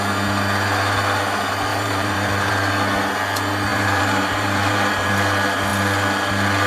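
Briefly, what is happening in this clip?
Proxxon DH 40 miniature thickness planer running steadily as a small board feeds through it: an even motor hum with a regular pulsing.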